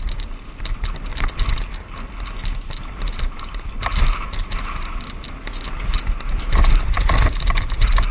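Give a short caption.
Mountain bike riding down a dirt trail: the bike and camera rattle and knock over bumps while the tyres run on dirt, with wind buffeting the microphone.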